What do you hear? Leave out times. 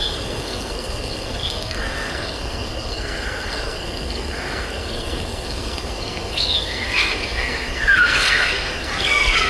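Outdoor nature ambience: a steady high insect drone with scattered bird chirps and calls.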